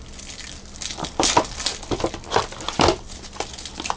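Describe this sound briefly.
Clear plastic shrink wrap being torn and crinkled off a cardboard trading-card box, with scattered crackles and clicks as the box is handled and opened.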